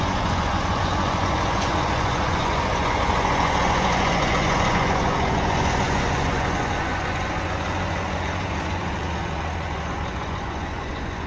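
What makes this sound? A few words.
truck engine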